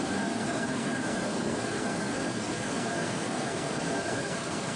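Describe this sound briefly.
Corn-milling machinery running: a loud, steady rushing noise of mills and air-conveying fans, with a steady high whine on top.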